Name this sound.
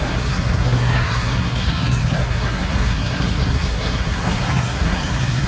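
hum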